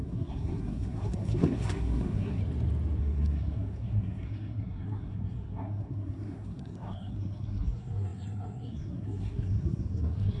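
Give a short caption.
Water lapping against a concrete bank over a steady low rumble, with the small pecks of Canada geese taking bread from a hand.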